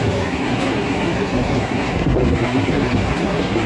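Steady wind noise on the microphone, with a brief faint sound a little past two seconds in.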